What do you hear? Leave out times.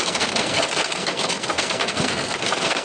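Heavy rain and hail hitting a car's roof and windshield, heard from inside the car: a loud, steady clatter of many small hits.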